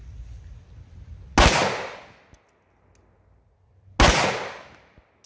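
Two gunshots from a short-barrelled .380 ACP pistol, about two and a half seconds apart, each trailing off with a brief echo.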